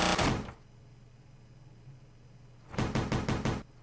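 A short, loud buzzy blast lasting about half a second, then a low hum, then a quick run of about seven knocks in the last second.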